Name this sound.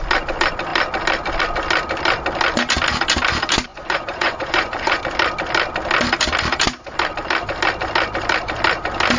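hit-and-miss engine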